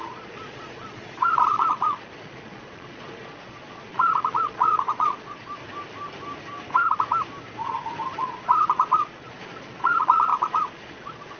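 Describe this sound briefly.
Zebra dove (perkutut) cooing.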